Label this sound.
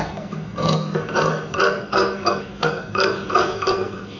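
scissors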